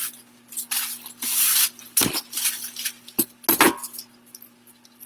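Rustling as plastic craft picks are handled, then sharp metallic clicks, the loudest just after two seconds and a double click near four seconds: wire cutters snipping through the wire stems of a floral pick to split it into pieces.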